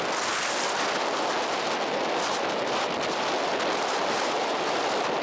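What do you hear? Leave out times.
Wind on the microphone: a loud, steady rushing noise with no pauses.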